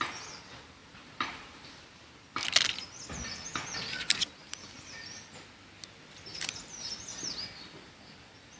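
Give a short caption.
Small birds chirping and twittering in short repeated calls, with a few sharp clicks scattered among them.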